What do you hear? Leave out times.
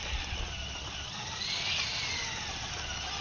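Electric drive motor and gears of a radio-controlled bus chassis whining. The pitch rises and falls repeatedly as the chassis speeds up and slows down.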